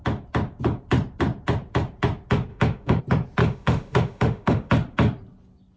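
Rubber mallet tapping a stainless-steel tank on a stove's chimney pipe in quick, even blows, about four a second, stopping a little after five seconds in.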